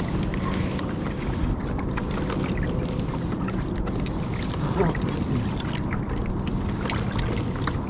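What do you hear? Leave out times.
Plastic pedal-drive kayak moving across rippled water: a steady low rush of water along the hull, with many small ticks and splashes.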